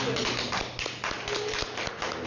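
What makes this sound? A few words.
applause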